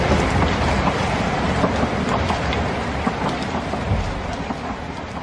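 Steady rain-like hiss with scattered light crackles, fading out.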